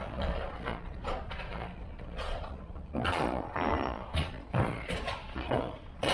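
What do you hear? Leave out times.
Irregular knocks and clicks of tools and metal parts being handled, about a dozen strikes.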